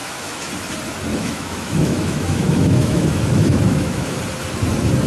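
A low rolling rumble of thunder over a steady hiss of heavy rain. The rumble builds about a second in, is loudest in the middle and dies away near the end.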